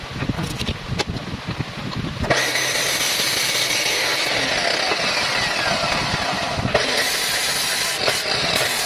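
Abrasive cut-off saw cutting through a metal tube. It starts suddenly about two seconds in and holds a steady, loud grinding that dips briefly past the middle. Before it come light handling clicks.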